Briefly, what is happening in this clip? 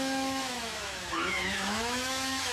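A small engine revved hard and held, its pitch dropping and climbing back up again and again.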